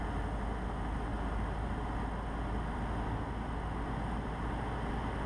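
Cessna 150's Continental O-200 four-cylinder engine and propeller running steadily with plenty of power set, along with airflow noise, heard inside the small cockpit.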